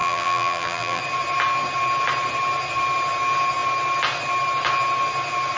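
Kitchen knife chopping shallots on a cutting board, about four separate knocks of the blade against the board, over a steady high-pitched background hum. The knife is not as sharp as it should be.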